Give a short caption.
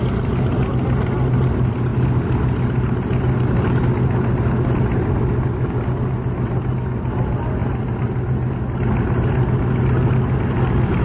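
Vintage piston aircraft engines idling on the ground, a loud, steady low drone that holds one pitch throughout.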